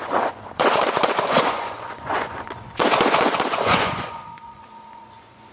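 Semi-automatic pistol firing two rapid strings of shots, the first about half a second in and the second a little past halfway, each shot with a short echo after it.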